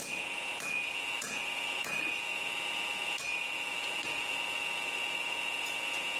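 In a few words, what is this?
hammer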